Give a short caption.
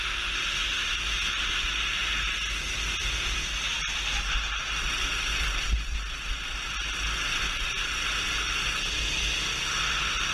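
Wind noise from a kart at speed fills the sound with a steady loud hiss and low buffeting on the onboard microphone. Under it the kart's engine is faintly heard, its pitch rising and falling slowly.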